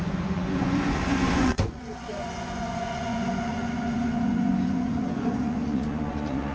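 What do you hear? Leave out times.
Race car engine idling while the car stands still, heard from inside the cockpit, its note shifting slightly in pitch a couple of times.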